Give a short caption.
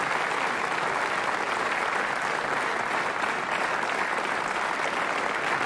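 Concert audience applauding steadily.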